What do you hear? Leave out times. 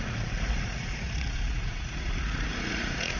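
Dirt bike engine running as the bike is ridden along a dirt trail, heard from a helmet-mounted microphone with heavy wind rumble.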